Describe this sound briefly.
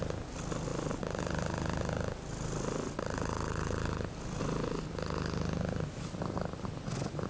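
Domestic cat purring steadily, the purr swelling and easing in a regular rhythm with each breath in and out.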